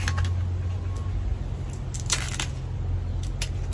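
A knife cutting and scraping wild bamboo shoots, with short crisp snaps and rustles as the husk sheaths are split and peeled off, and one longer scrape about two and a half seconds in. A steady low hum runs underneath.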